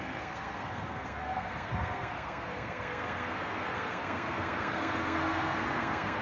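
Steady road traffic noise, growing louder near the end as a vehicle passes, with a single thump about two seconds in.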